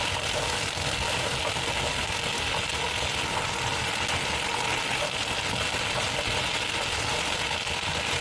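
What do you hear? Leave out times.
Green peas sautéing in a little oil in a kadhai on low flame: a steady sizzle, with a spatula stirring and scraping the peas around the pan.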